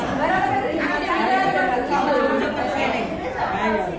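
Chatter: several people talking at once, their voices overlapping in a large room.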